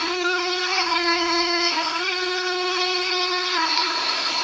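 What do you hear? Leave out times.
Lado electric retract units on an RC F-15C model jet retracting the landing gear. A click.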